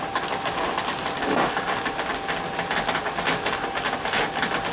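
Screwdriver driving the screw that fastens a graphics card's bracket to a PC case: a quick run of small clicking ticks, with one louder knock about one and a half seconds in. A faint steady whine sits underneath.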